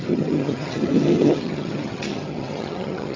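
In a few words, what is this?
wind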